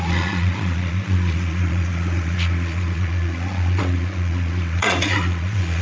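Bhature deep-frying in hot oil in a steel kadhai, a steady sizzle over a low hum, with a light click near three seconds in and a sharp clatter of a metal slotted spoon against the steel pan about five seconds in.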